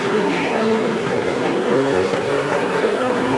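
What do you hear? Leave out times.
Mercedes-AMG car's engine revving hard for a burnout.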